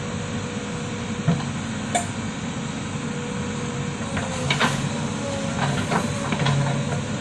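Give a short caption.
JCB backhoe loader's diesel engine running steadily as the backhoe arm works, its pitch sagging briefly a few times under load. Several sharp metallic clanks from the bucket and boom linkage.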